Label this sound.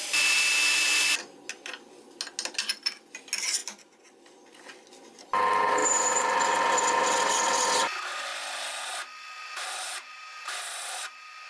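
power tool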